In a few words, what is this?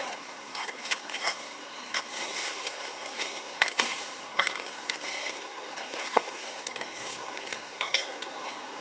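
hammer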